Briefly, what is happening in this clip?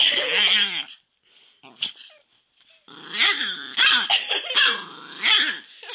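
Chihuahua growling and snarling at a hand teasing it, mixed with people laughing.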